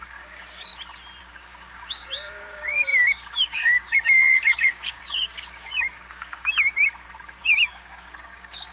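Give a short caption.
Small songbirds chirping and calling around a backyard feeder: many short, sharp chirps and quick chip notes in irregular clusters, over a faint steady high hiss.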